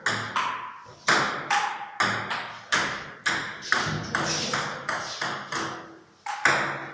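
Table tennis rally: the celluloid ball clicks off the table and the bats in quick alternation, two or three hits a second without a break, each click trailing off in the echo of a bare, hard-walled room.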